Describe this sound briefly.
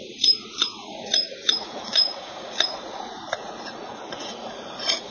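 A large knife chopping a carrot into rounds on a flat stone.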